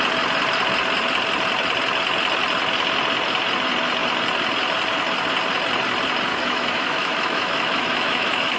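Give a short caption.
A fire engine's engine idling steadily, without change.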